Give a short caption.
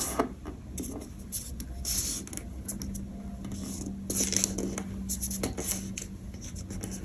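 Paper being folded and creased by hand: a patterned paper strip pressed over the edge of cardstock, with faint, irregular rustles and scratchy strokes as fingers slide along the fold.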